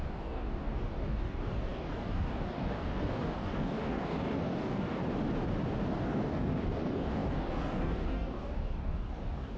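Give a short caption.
Ocean surf breaking and washing on a beach.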